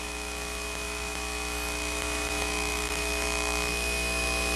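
Steady electrical hum with several constant tones, including a thin high whine, and a few faint ticks. It slowly grows louder, with no other sound.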